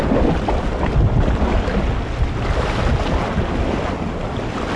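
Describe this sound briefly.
Gentle sea waves washing over a rocky shore.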